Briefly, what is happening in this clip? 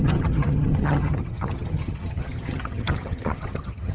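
Giant Reign 2 LTD 2017 mountain bike descending a rocky dirt trail: knobby tyres rolling over dirt, roots and stones with a continuous rumble, and frequent rattling clicks and knocks from the bike's chain and suspension over the bumps. Wind buffets the microphone underneath.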